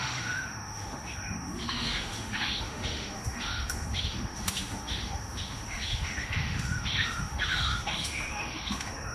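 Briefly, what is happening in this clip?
Birds chirping and calling in many short notes throughout, over a continuous high-pitched insect drone.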